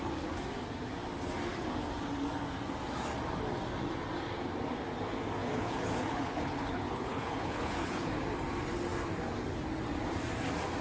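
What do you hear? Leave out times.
A pack of 410 sprint cars racing on a dirt oval, their 410-cubic-inch V8 engines running hard at high revs. The engine pitch rises and falls continuously as the cars lap.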